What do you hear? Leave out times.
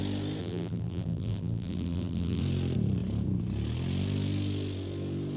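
Kawasaki Brute Force 750 ATV's V-twin engine revving up and down over and over as the quad spins donuts in mud.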